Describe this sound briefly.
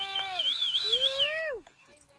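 Two high, drawn-out cheering yells from a spectator.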